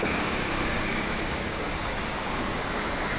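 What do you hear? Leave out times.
Steady road traffic noise: cars and motorbikes passing on the road.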